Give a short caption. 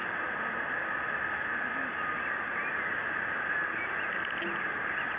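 Steady rush and whine of a taxiing Boeing 787's jet engines at idle, heard across the airfield.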